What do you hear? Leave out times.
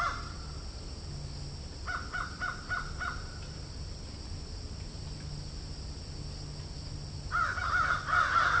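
Hippopotamus calling: several bouts of rapid, pulsing honks.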